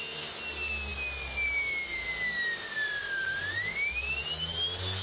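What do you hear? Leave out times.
SepEx DC starter-generator motor spinning up from rest with no load.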